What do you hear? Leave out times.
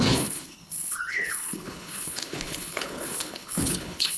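Irregular footsteps, scuffs and knocks while moving through a small room.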